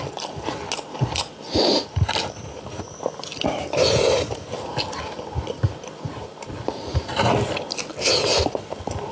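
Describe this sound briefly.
Close-miked eating sounds: chewing and mouth smacks in an irregular run of short clicks.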